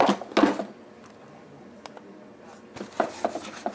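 Handling noise from a Graco Extend2Fit car seat: two sharp knocks of the plastic shell and fabric cover being moved early on, then a few small clicks and rustles about three seconds in as the seat pad is lifted.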